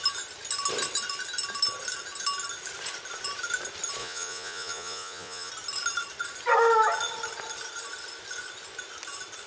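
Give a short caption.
Porcelaine hounds baying on a hare's trail.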